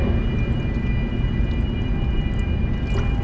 Triq San Patrizju, Kalafrana, Birżebbuġa, Malta - distant Freeport sounds
gentle waves in small rock bay, distant harbour sounds, mics lying in the sand.
(SD702 DPA4060)